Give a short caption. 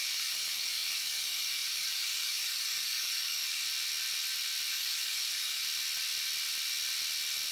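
Milling machine running with an end mill cutting a slot in 303 stainless steel.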